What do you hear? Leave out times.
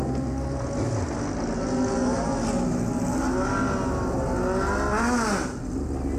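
Sport motorcycle engines idling and revving: the Suzuki GSX-R1000 inline-four the camera rides on runs steadily while nearby drag bikes rev.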